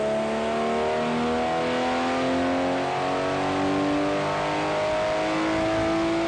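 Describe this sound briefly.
Toyota Supra A90's turbocharged B58 inline-six, fitted with a PURE800 upgraded turbo, at full throttle on a chassis dyno.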